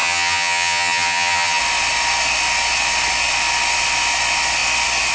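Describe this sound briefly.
Hair dryer running steadily.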